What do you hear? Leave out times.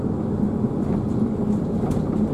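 Steady engine and road rumble heard inside a moving double-decker bus.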